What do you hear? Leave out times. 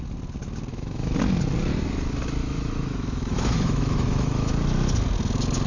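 Off-road motorcycle engine running close to a helmet-mounted microphone, revving up and down as the bike rides.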